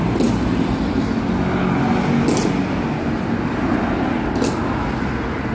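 Marching squad's boot heels striking the stone pavement in unison, four sharp steps about two seconds apart, over a steady hum of road traffic.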